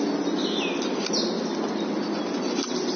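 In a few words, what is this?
knife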